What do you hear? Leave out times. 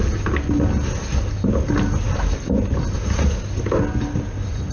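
Potato slices being tossed in flour by hand in a stainless steel mixing bowl: soft patting and shuffling, with the metal bowl clinking and knocking now and then.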